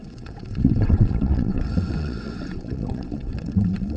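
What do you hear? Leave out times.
Muffled underwater water movement picked up by a submerged camera: an uneven low rumble with gurgling.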